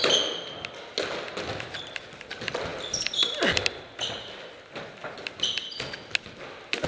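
Squash rally: the ball knocking sharply off the walls and rackets, mixed with rubber-soled shoes squeaking in short chirps on the wooden court floor.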